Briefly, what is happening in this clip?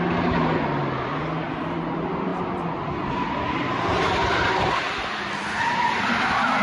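Cars driven hard on a mountain road.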